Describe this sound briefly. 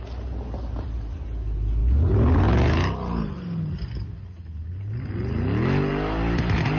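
Audi RS6 Avant's twin-turbo V8 revving up and down over and over while the car spins donuts in snow.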